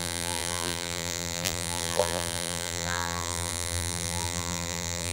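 A high, shrill chorus of insects that steps up and down in pitch about every two seconds, with a faint click about one and a half seconds in.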